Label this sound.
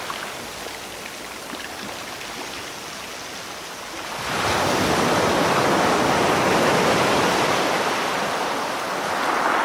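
ambient noise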